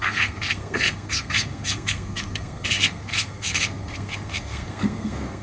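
Felt-tip marker writing on a pad of lined paper: a faint, quick series of short pen strokes, about four a second, that thins out near the end.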